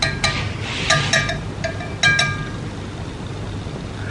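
A metal spoon clinking against the rim and side of an enamelled cast-iron pot of soup: a handful of short, ringing clinks, mostly in pairs, over the first two and a half seconds.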